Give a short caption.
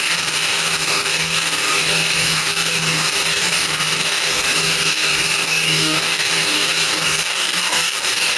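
Handheld rotary drill spinning a polishing pad with wet polish against a glass paperweight, its motor whining at a steady speed, the final polishing stage after wet-and-dry sanding.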